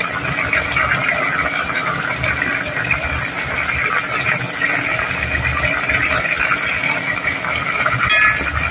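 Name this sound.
simmering pot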